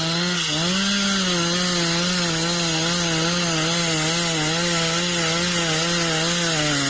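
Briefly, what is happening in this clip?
Two-stroke chainsaw running at high speed while cutting wood, its pitch repeatedly dipping and rising.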